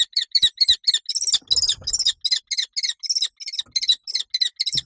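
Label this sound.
kestrel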